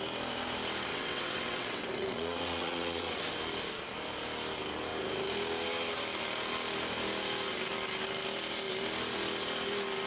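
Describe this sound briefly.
Petrol brush cutter running steadily, its engine revving up and dropping back several times.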